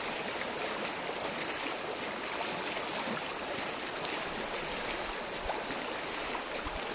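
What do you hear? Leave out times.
Shallow, fast river rushing over boulders and stones: a steady churning rush of water with no breaks or changes.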